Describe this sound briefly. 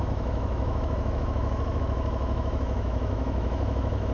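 A vehicle engine running steadily at low revs, with a deep rumble.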